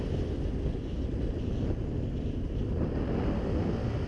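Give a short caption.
Polaris Sportsman 570 ATV's single-cylinder engine running under throttle while being ridden, driving through a CVT fitted with an EPI clutch kit. Its pitch rises and falls as the throttle is worked, with wind noise on the microphone.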